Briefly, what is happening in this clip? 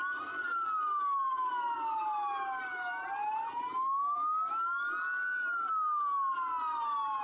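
Several emergency-vehicle sirens sounding together as parade vehicles pass.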